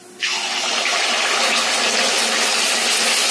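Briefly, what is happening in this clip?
A ladleful of rice batter hits hot oil in a kadai.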